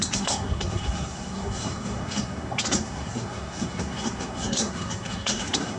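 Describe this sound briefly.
Scattered light metallic clicks and taps of hand tools working on a Briggs & Stratton lawnmower engine, at irregular intervals.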